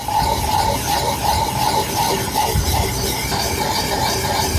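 Water-lubricated sharpening puck rubbed in circular strokes against the bevel of a drawknife: a steady abrasive rubbing of stone on steel that swells and fades with each stroke.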